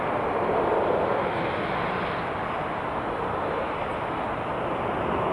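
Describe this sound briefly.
Jet noise from a Boeing 787 Dreamliner on landing approach: a steady rushing roar from its turbofan engines as it closes in. It swells slightly as it nears, with a slow sweeping shift in its tone.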